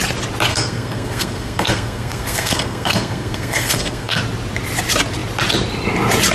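Pokémon trading cards being handled and flipped through one at a time, giving a string of soft, irregular card flicks and slides.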